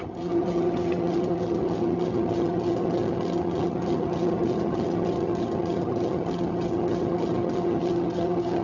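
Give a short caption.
A woodshop dust collector running with a steady, even hum.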